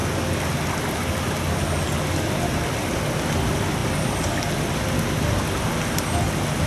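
Steady rushing of a shallow river flowing over stones, with a deep rumble underneath and a few faint high chirps.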